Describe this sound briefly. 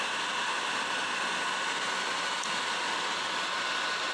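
Electric heat gun blowing steadily, an even rushing hiss with a faint steady whine, as it shrinks heat-shrink tubing onto a plier handle.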